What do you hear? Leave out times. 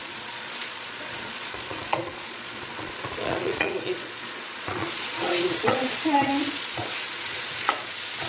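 Sliced sausages and mushrooms sizzling in a frying pan as a wooden spatula stirs and scrapes them, with scattered knocks of wood against the pan.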